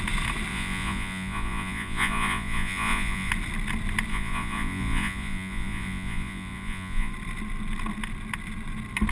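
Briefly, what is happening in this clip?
Steady rush of airflow over the microphone of a camera mounted on a hang glider in flight.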